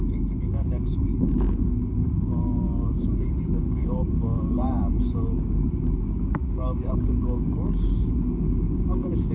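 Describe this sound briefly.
Steady low road and engine rumble of a car being driven, heard from inside the cabin.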